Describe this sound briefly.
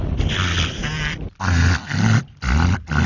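Wild orca vocalizing in imitation of a speedboat engine.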